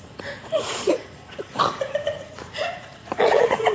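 A person's voice making short, unclear vocal sounds in scattered bursts, loudest about three and a half seconds in.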